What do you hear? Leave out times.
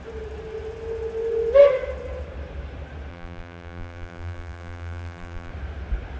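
Steam locomotive whistle heard from a distance.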